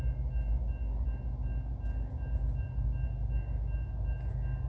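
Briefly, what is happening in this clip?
A railroad crossing bell rings in rapid, evenly spaced strokes. Under it is the steady low rumble of an approaching pair of CN diesel locomotives, an SD75I and an SD70M-2.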